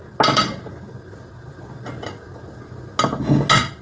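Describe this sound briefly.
Ceramic dishes and a spoon knocking and clinking as they are handled on a wooden board.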